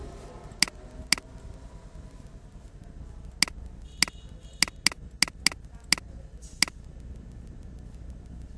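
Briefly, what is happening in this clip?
Computer mouse clicks.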